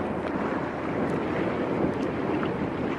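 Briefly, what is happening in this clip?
Waterfront harbour ambience.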